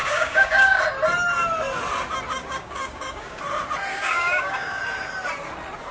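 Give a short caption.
A flock of breeder chickens in a nest-box poultry house, clucking and calling over each other, with some longer drawn-out calls. Now and then a sharp knock is heard as the wooden nest-box boards are handled.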